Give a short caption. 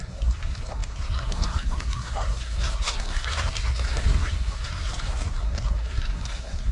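Wind rumbling on the microphone with small waves lapping and trickling against shoreline rocks.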